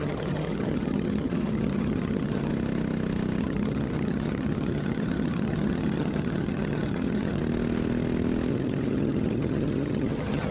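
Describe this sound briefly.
Racing kart engine running hard.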